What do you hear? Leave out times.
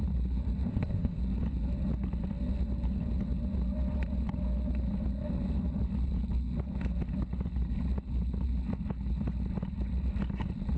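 Loud, steady low rumble of wind and trail vibration on a handlebar-mounted camera as an electric mountain bike rides over rocky dirt singletrack.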